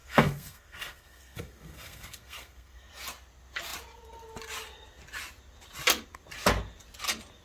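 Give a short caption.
Scattered clinks and knocks of a cow's metal neck chain and rustling as she is scratched under the neck.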